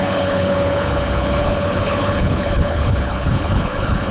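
Fendt tractors' diesel engines running, a steady low drone with a high, level whine held over it.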